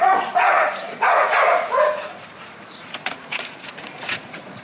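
A dog barking three times in quick succession in the first two seconds, with pitched, drawn-out calls, then falling quiet. After that come a few light clicks and rattles from the wire door of a plastic dog crate being handled.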